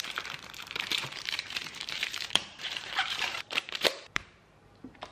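Plastic packaging of sliced cheese crinkling and crackling as it is handled and pulled open, with a few sharp clicks about two and a half and three and a half seconds in. It goes quieter near the end.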